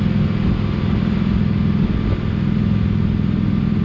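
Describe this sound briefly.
Motorcycle engine running at a steady, even speed throughout, heard while riding.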